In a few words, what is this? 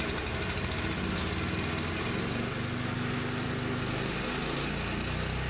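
band sawmill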